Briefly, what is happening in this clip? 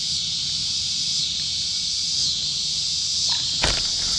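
Steady, high-pitched chorus of crickets and other insects.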